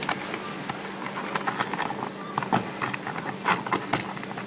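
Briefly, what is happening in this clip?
Small screws being driven by hand with a screwdriver into a metal clamp on a hollow plastic sign letter: faint scraping and light clicks.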